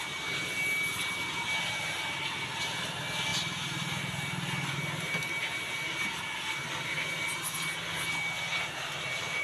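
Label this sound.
electric blower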